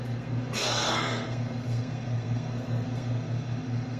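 A man breathes out hard once, about a second in, straining while lifting a dumbbell overhead. A steady low hum runs underneath.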